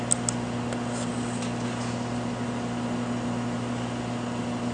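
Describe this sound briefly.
Steady electrical hum and fan hiss from running test equipment.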